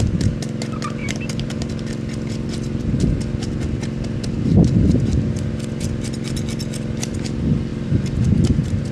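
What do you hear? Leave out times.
Knife scraping the scales off a whole fish on a plastic-covered board.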